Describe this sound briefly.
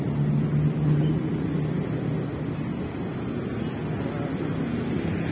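Street traffic.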